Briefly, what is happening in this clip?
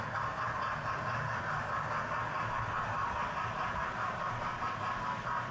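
Several OO gauge model trains running on a layout: wheels clicking along the track in a fast, even rhythm over a steady low motor hum.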